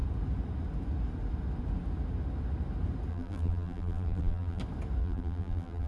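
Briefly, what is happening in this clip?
Road and engine noise heard from inside a moving car's cabin: a steady low rumble.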